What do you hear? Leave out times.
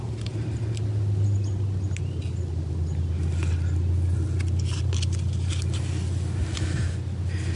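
A steady low mechanical rumble, like a motor running, with faint crackles from the backing being peeled off a vinyl sticker.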